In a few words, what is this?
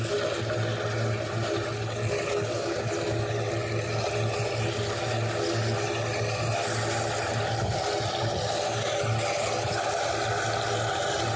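draining water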